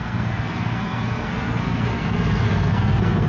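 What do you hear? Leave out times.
Road traffic rumble with a motor vehicle passing.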